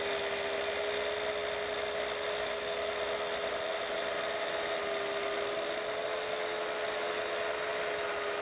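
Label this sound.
track saw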